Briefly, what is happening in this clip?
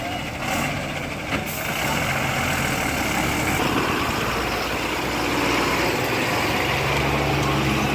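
Diesel engine of a large goods truck running steadily at close range, mixed with motorcycle engines in jammed road traffic and the voices of a crowd.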